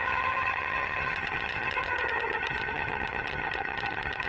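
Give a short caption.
Electric go-kart's motor whining, its pitch rising as the kart accelerates and falling as it slows for corners, over and over, with a steady rushing noise underneath.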